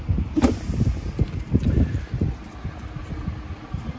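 Wind buffeting the handheld microphone as a low, uneven rumble, with a single knock about half a second in.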